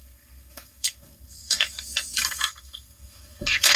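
A coin turning in the slot of a small plastic battery cover, making faint scattered clicks and scrapes as the cover is twisted loose. Near the end there is a louder, brief scraping clatter as the cover comes free.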